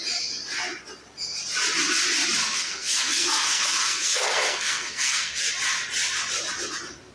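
Chalk scraping on a blackboard in quick, faint back-and-forth shading strokes, with a short break about a second in.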